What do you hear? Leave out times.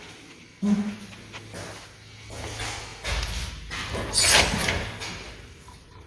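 An interior door being opened: its lever-handle latch is released and the door is pushed open.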